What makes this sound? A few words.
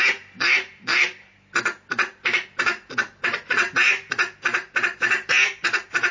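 duck call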